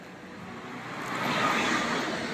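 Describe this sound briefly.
A vehicle driving past close by.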